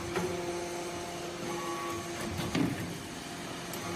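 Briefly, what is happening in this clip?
Hydraulic metal-chip briquetting press running: the steady, pitched hum of its hydraulic power unit.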